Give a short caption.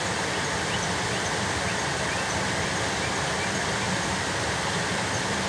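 Steady rushing background noise, even and unbroken, with faint high-pitched bird notes a few times.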